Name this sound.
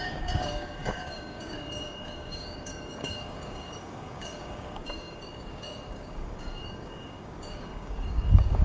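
wind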